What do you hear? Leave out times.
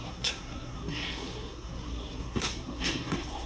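A person eating close to the microphone: chewing, with about half a dozen sharp clicks scattered through.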